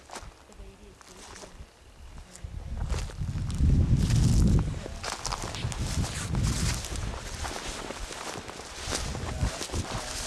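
Footsteps walking through dry grass and forest litter, with a low rumble on the microphone about three and a half seconds in.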